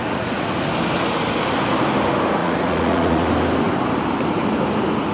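Steady street traffic noise, a continuous roar of passing vehicles, with a low engine hum for about a second midway.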